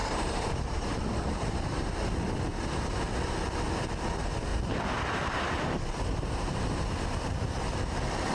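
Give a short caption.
Go-kart engine running at racing speed, recorded from a camera on the kart. The engine note rises and falls through the corners under heavy wind rush on the microphone.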